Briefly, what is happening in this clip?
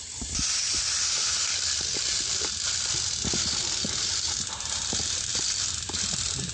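Battery-powered Thomas & Friends toy engine's motor and gears running as it drives along plastic track, a steady whirring with fast, even ticking.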